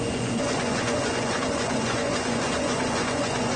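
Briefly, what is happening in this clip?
Printing press running.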